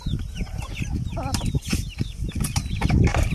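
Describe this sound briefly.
A flock of country chickens clucking and calling as they feed, with many short overlapping calls.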